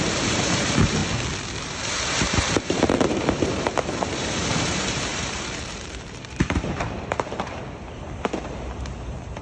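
Fireworks display: a dense, rain-like crackle from bursting shells, with sharp bangs through it. Past the middle the crackle thins out, leaving separate sharp bangs toward the end.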